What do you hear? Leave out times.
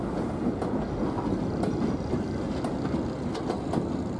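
Goods wagons and a brake van rolling past on old track: a steady rumble with sharp clicks of the wheels over the rail joints, fading as the train moves away.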